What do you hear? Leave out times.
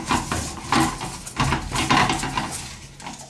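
Thick banana cake batter being stirred by hand in a stainless steel pot, the utensil scraping and clinking irregularly against the metal.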